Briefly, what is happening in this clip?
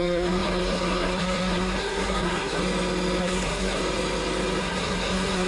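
Kesla hydraulic log-loading crane working off a truck, its engine running steadily.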